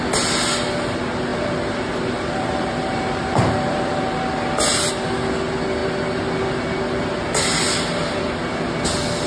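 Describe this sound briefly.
Corrugated-board conveyor and palletizing line running.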